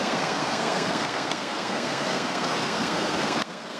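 Mountain creek rushing over rocks in small rapids: a steady, full water roar that drops off briefly near the end.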